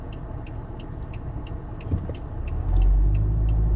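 Car's diesel engine idling, heard from inside the cabin, then running louder about three seconds in as the car pulls away. A steady, even ticking, about three ticks a second, runs alongside.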